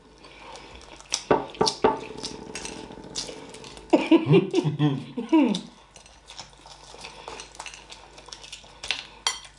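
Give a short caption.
Hard-boiled eggshells being cracked and peeled by hand, with scattered sharp clicks and crackles of breaking shell and light clatter against ceramic plates.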